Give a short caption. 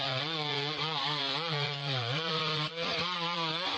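Two-stroke chainsaw cutting into the base of a huge tree trunk.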